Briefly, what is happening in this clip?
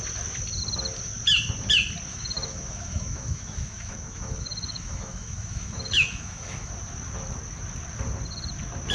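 Birds chirping.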